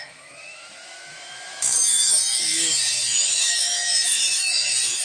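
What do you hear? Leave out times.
Steady hissing machine noise with a low hum, from running machinery.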